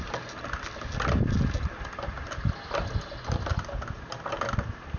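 Wooden bevel gears of a whirligig's synchronizing gearbox turning as the blades spin, making irregular clicks and knocks. Louder low rumbles come about half a second in and near the end.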